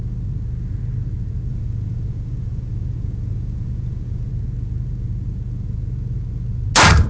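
A single loud pistol shot about six and a half seconds in, over a steady low hum.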